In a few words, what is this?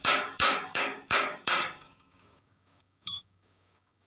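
tapping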